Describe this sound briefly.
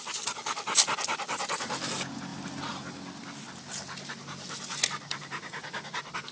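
A dog panting rapidly and steadily at close range, winded from swimming out and dragging a big fish from the water.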